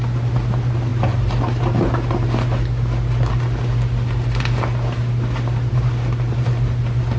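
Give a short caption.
Soft rustling of cotton fabric as a sewn baby bonnet is handled and turned right side out by hand.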